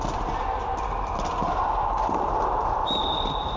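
Floorball play in a sports hall: sharp clicks and knocks of sticks striking the plastic ball and each other, over a steady echoing hall din, with a high squeal about two and a half seconds in that lasts about a second.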